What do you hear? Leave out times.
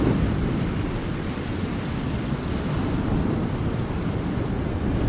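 Rain-and-thunder ambience.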